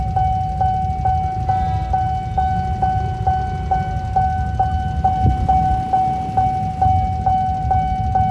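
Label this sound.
level crossing alarm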